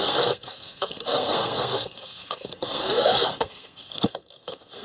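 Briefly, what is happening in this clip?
A fish rod scraping and rubbing in a hole drilled through vinyl siding as it is worked through the wall. There are a few longer scraping strokes with scattered sharp clicks between them.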